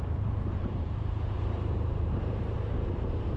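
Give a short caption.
Honda scooter's small engine running steadily while riding in traffic, a continuous low drone under road and traffic noise.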